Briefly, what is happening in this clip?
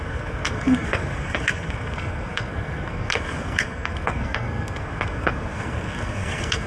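Hatchet chopping and splitting wooden boards into kindling.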